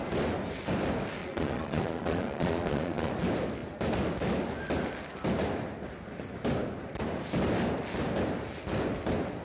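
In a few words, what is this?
fireworks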